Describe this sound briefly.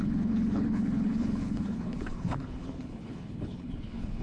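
Wind buffeting the microphone and water lapping against a small boat.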